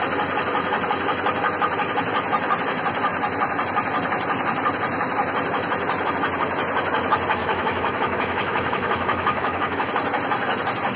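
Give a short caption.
Wire nail making machine running at speed, with its flywheel spinning: a loud, steady, fast mechanical clatter from the machine's repeated strokes as it cuts and heads nails from coiled wire.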